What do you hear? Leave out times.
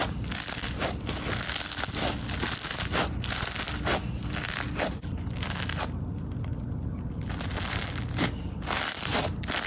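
Bingsu bead slime squished, pressed and stretched by hand on a hard counter, giving a dense run of crunchy, crackling pops.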